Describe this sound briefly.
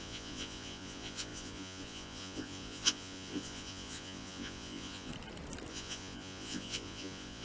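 Underwater coral reef ambience: a steady low hum with scattered sharp clicks and crackles.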